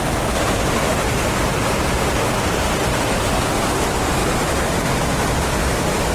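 Steady rush of river water running over rocks and small rapids.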